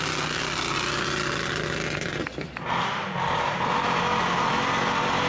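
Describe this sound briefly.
Toyota GR Yaris Rally2 rally car's turbocharged three-cylinder engine revving hard, its pitch climbing and falling with the throttle and gear changes.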